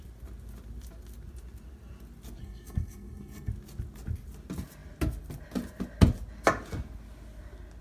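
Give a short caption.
Hands pressing and patting a ball of stiff dough flat on a countertop.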